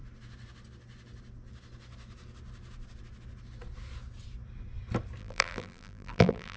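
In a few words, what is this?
pepper mill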